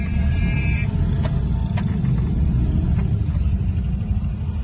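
Car driving slowly, heard from inside the cabin: a steady low rumble of engine and road noise. A high beep sounds for about a second near the start, and a few sharp clicks come later.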